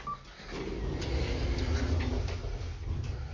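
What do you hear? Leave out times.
2006 Kone Monospace elevator with its EcoDisc machine, the car travelling upward with a steady low hum.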